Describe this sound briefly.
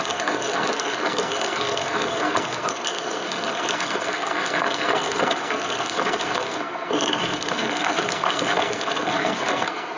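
Sesame seeds ground with a wooden pestle in a ridged ceramic suribachi.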